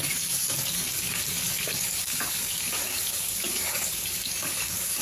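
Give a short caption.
Potato chunks frying in shallow oil in a nonstick pan: a steady sizzle with fine crackles. A spatula stirs them, knocking against the pan now and then.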